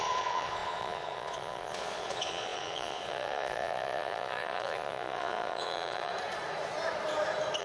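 Busy indoor badminton hall: a steady din of voices and play from many courts, with short squeaks of court shoes on the floor and a few sharp racket hits on shuttlecocks.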